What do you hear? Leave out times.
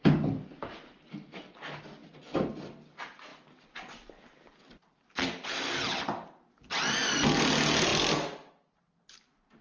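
Power drill driving screws into wooden boards, fastening braces into the top frame of a wooden hay feeder.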